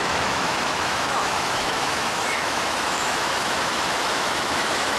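Steady rushing of creek water spilling over a low concrete weir. A fraction of a second in it drops to a quieter, more even rush.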